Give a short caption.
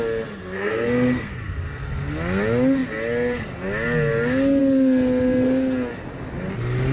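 Stock 2016 Polaris Axys RMK 800 snowmobile's two-stroke twin engine running hard through deep powder, revving up and down over and over as the throttle is worked.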